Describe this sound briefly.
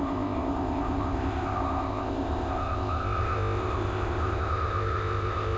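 Motorcycle engine held at steady high revs during a rolling burnout, the rear tyre spinning and squealing against the road.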